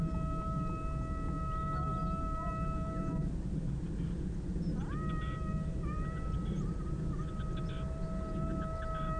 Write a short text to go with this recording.
horses and hounds ... parabolic ...